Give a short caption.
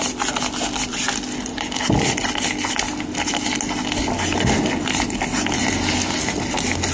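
Gloved hands working grease into a needle roller bearing: a soft crackling, crinkling rustle of glove and grease, with a handful of sharp clicks from the bearing's steel ring and cage as it is handled.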